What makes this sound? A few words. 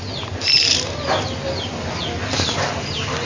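album pages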